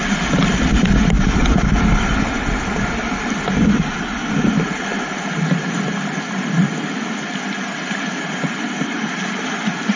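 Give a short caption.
Whitewater rapids rushing around a kayak as it runs a rocky river, heard close up from a camera on the boat, with paddle splashes.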